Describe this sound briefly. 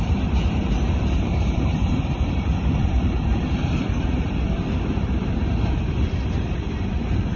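Coal train hopper cars rolling past: a steady low rumble of steel wheels on the rails.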